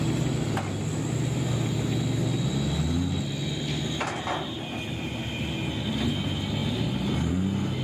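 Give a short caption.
Fuso dump truck's diesel engine running under load and revving up several times as the truck pulls forward with its tipper bed raised, shaking off the rest of its soil load.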